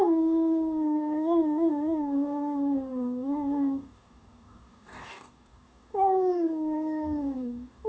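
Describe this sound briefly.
A person howling in long held notes that sag slightly in pitch, with short, breathy calls from a Thai (Siamese-type) cat answering in the gaps between the howls.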